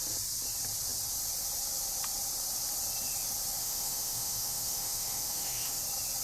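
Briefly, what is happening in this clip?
Steady, high-pitched chorus of forest insects.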